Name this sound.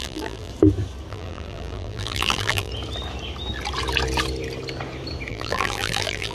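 pouring liquid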